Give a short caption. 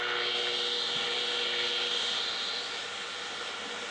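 National HRO-60 vacuum-tube receiver's loudspeaker putting out a steady rush of static with a few steady tones mixed in.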